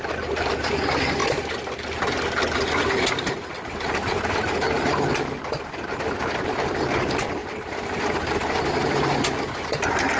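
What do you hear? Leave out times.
Old hit-and-miss gas engines running with a fast, steady mechanical clatter.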